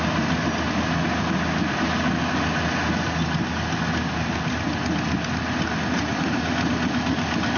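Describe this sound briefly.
Caterpillar crawler bulldozer's diesel engine running steadily at work, with the clatter of its machinery.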